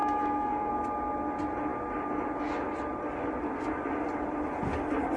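The last chord on a mallet keyboard instrument rings out and fades into room tone, with a few faint clicks.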